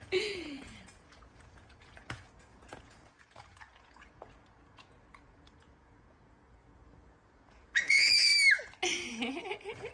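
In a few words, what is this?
baby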